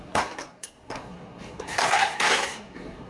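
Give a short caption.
Metal cookware and utensils on a gas range.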